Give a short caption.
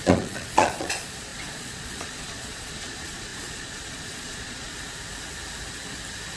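Diced zucchini and onion frying in a nonstick pan over a gas burner, giving a steady gentle sizzle.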